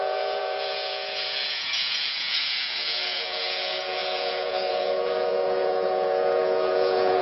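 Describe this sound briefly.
Steam locomotive whistles blowing a series of long chords of several notes, the pitch shifting between blasts, over the hiss of escaping steam. A quick rhythmic chuffing runs under the first blasts.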